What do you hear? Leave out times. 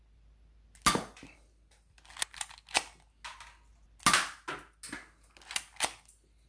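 Monica Beretta Pocketmaster spring-powered (air-cocking) airsoft pistol being cocked and fired at a target: about a dozen sharp clacks in pairs and small clusters, the slide being racked and shots going off one after another.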